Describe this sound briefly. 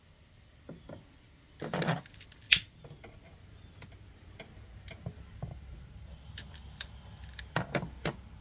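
Scattered metallic clicks and knocks from handling an old Coleman Peak 1 two-burner camp stove and its screw-on fuel canister and valve while trying to get it to light.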